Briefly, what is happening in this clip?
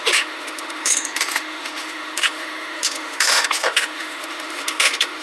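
Clean plates and dishes clinking and knocking irregularly as they are put away on the kitchen cupboard shelves, over a steady low hum.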